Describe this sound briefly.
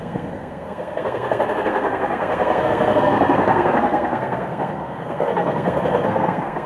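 Freightliner Class 66 diesel locomotive 66957, with its EMD two-stroke V12, approaching and passing at speed.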